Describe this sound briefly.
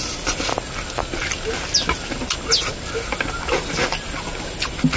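Mukbang eating sounds: chewing and lip-smacking, heard as scattered short wet clicks, as chicken and rice are eaten by hand off a banana leaf. A steady high whine runs underneath.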